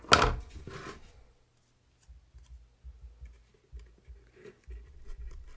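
Scissors snipping through thin cardboard, with one sharp cut less than half a second in and a short rasp as the blades close. After that, light rustling and low bumps from the cardboard piece being handled against a hollow paper mache shell, loudest near the end.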